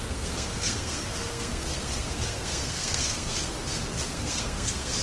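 Soft, irregular rustling of dry leaves a few times a second over a steady hiss: wild turkeys walking on a leaf-covered forest floor.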